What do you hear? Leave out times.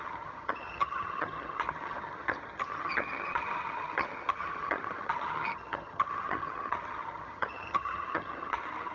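Table tennis rally.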